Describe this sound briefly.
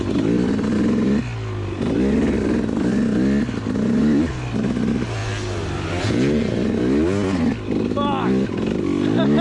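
KTM two-stroke dirt bike engine under way on a snowy trail, its pitch rising and falling as the throttle is worked on and off.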